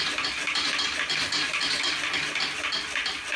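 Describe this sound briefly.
Rapid, steady metallic clicking and clinking from a homemade magnet-driven bicycle pedal-assist linkage, its aluminium arms, springs and magnets knocking as they swing over the turning rear wheel.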